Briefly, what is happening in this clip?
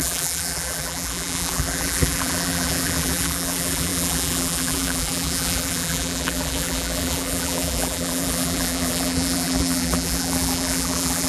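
Hand-held hot-air plastic welder blowing a steady hiss of hot air while heat-welding a TPO roofing membrane overlay, with a faint low hum from its blower.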